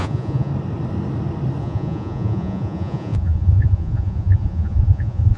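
Steady low rumble of road and engine noise heard from inside a moving car. It becomes louder and deeper at a cut about three seconds in, with faint short high chirps repeating over it.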